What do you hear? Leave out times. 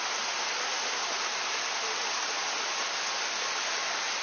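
A steady, even hiss that stays level throughout, strongest in the high range, with no distinct events.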